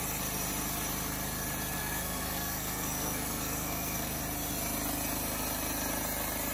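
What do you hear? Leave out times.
Portable band sawmill running: its 15 hp Ducar engine runs steadily while the band blade saws through a board.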